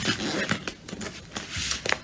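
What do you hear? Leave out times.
Zipper on a hard-shell vanity case pulled open in several rasping strokes, with a few light clicks as the case is handled and its lid lifted.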